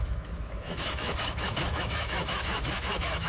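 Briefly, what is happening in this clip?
Hand pruning saw cutting through a tree branch with steady back-and-forth strokes.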